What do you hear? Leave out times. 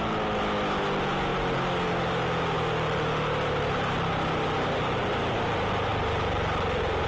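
Onboard sound of a grasstrack racing motorcycle engine at high revs.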